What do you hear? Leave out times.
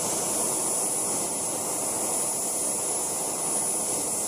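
JetCat PHT2 model helicopter turbine running steadily with a high, constant whine, together with the rotor noise of the scale Alouette II helicopter hovering low.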